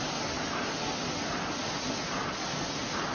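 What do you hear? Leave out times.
Steady hiss and hum of running wire-processing machinery, with faint, irregular ticks.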